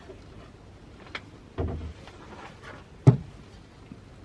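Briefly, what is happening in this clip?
Liquid dripping and splashing as a rusty steel cleaver blade is lifted out of a shallow tray of soaking bath, with a few short sharp knocks.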